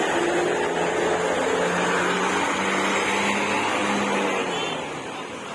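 Large coach bus passing close by, its engine running and tyres rolling in a loud, steady roar that eases off about five seconds in as the bus pulls away.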